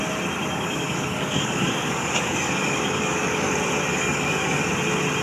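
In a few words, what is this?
construction machinery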